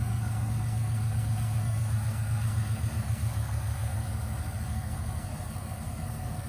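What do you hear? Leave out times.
A 1998 Chevrolet Camaro Z28's LS1 V8 starting.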